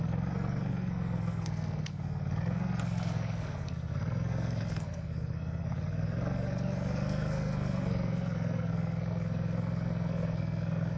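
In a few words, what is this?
ATV engine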